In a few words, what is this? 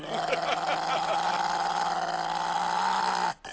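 dog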